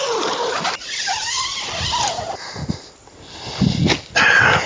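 Tent fabric and camping gear being handled, rustling, with a louder short rustle or scrape a little past four seconds as a stuff sack is set down at the tent door.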